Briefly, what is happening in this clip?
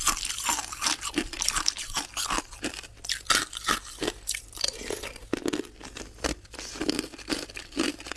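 Hard clear ice being bitten and crunched between the teeth close to a small microphone.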